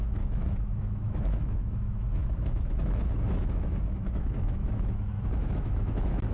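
Inside the cab of a large truck driving off-road on a sandy track: steady engine and road rumble, with scattered knocks and rattles as it jolts over the rough ground.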